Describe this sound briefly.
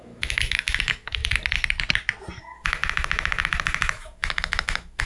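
Continuous typing on a mechanical keyboard with lubed Akko Cream Blue V3 tactile switches, an FR4 plate, GMK keycaps and no case foam: quick runs of keystrokes with a few brief pauses.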